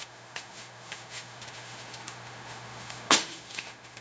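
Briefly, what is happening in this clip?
Foil wrapper of a 2011-12 Panini Contenders hockey card pack crinkling and tearing as it is opened by hand, in repeated bursts, with a couple of sharp clicks along the way.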